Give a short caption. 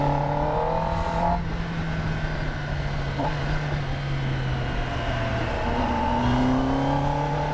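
Kawasaki Ninja ZX-10R's inline-four engine running under way, its note rising and falling slowly as the bike speeds up and eases off. A steady rushing noise runs underneath.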